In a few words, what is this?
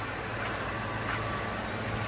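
truck engine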